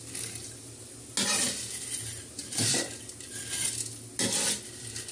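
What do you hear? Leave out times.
A utensil stirring and tossing pancit bato noodles in a steel wok, with irregular scrapes and clacks against the metal over a steady faint sizzle of frying.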